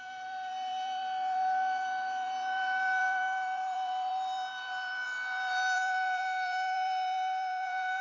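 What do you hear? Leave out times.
Federal Signal 2001-130 rotating outdoor warning siren holding one steady tone for a tornado drill. It swells and fades as the turning horn sweeps toward and away.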